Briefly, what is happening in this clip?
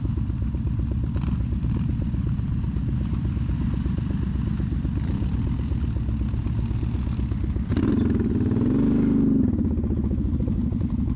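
ATV engines running steadily.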